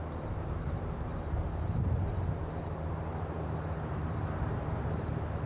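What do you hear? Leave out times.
Outdoor ambience: a steady low rumble.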